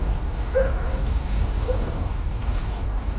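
A dog giving two short yelps, about half a second in and again a second later, over a steady low rumble.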